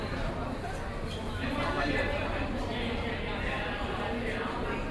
walking in the Creative Park, Binaural recordings, Sony PCM D50 + Soundman OKM II
Taipei City, Taiwan